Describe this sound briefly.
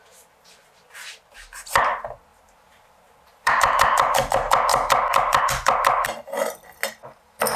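Chinese cleaver chopping food on a thick wooden cutting board.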